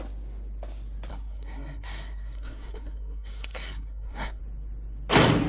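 Soft footsteps tapping on a stone floor over a steady low drone. About five seconds in there is one loud heavy slam that echoes and dies away.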